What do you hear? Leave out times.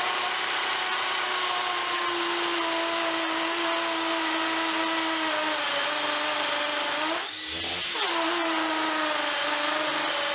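Makita DTP141Z cordless 4-mode impact driver drilling into brick.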